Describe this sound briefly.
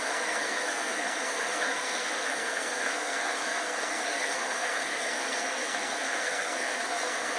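Shower running: an even, unbroken hiss of falling water spray.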